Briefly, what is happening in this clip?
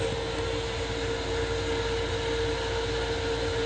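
Steady running noise inside an LIRR M7 electric railcar's restroom: a constant hum over a low rumble.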